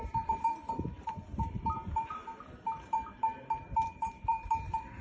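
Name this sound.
animal bell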